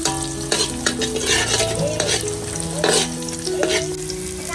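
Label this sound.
stirring utensil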